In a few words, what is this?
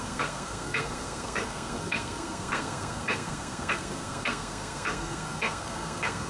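clock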